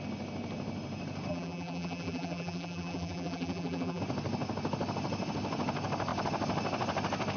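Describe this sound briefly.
Mil Mi-2 helicopter hovering and manoeuvring low: the steady high whine of its twin Isotov GTD-350 turboshaft engines over the running noise of the rotors.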